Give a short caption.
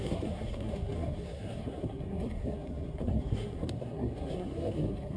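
Water rushing and slapping along a small sailboat's hull as it sails, with wind buffeting the microphone.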